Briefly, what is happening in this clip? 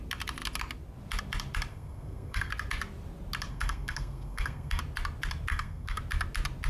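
Continuous typing on a Drop x OLKB Preonic ortholinear mechanical keyboard with Kailh linear switches in a machined aluminium case. Keystrokes come in a fast, irregular clatter, broken by a few brief pauses.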